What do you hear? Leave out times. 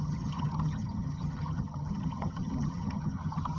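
Underwater wet arc welding heard through the water: dense, low crackling and bubbling from the arc and the gas bubbles it releases. There are several cuts.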